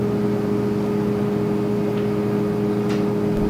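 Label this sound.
room tone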